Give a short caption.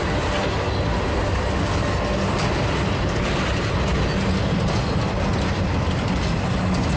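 Freight cars of a long train rolling past close by: a steady, loud rumble of steel wheels on the rails, with a few sharp clicks from the wheels.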